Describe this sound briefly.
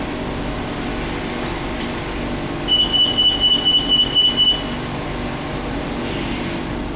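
Bangkok BTS Skytrain car standing at a station, its equipment giving a steady hum.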